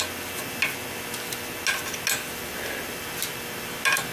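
Light metal clicks of an Allen wrench against the bolts of an adult tricycle's handlebar stem top plate as the four bolts are tightened: about eight irregular ticks.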